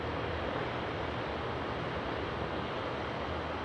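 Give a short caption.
Tupolev Tu-95MS bomber's Kuznetsov NK-12 turboprop engines starting up, with the contra-rotating propellers turning slowly.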